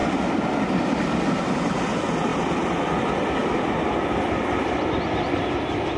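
Passenger coaches of a steam-hauled train rolling past close by, the locomotive coasting: a loud, steady rumble of wheels running on the rails.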